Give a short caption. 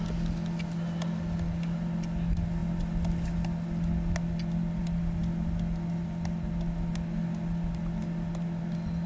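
Steady low mechanical hum, like a motor running at constant speed, over a rough low rumble of wind on the microphone.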